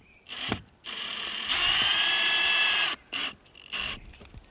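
Cordless Milwaukee drill driving a screw into a shingled roof. A short burst comes first, then a steady motor whine for about two seconds that steps up in pitch partway through, then two brief bursts as the screw is snugged down.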